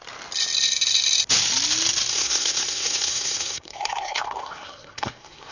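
Liquid poured into a cup: a steady stream whose pitch rises as the cup fills, stopping a little under three and a half seconds in, followed by quieter dribbles and a short click near the end.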